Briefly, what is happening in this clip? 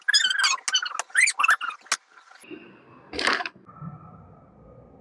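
Wooden carrom pieces clicking together on the board in quick taps.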